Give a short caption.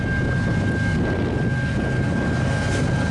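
Diesel freight locomotives, a GE ES44DC leading an EMD SD70M-2, running past close by with a heavy steady engine rumble and a thin high whine.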